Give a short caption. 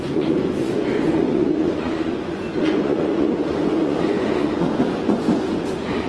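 Paris Métro train running, heard from inside the carriage.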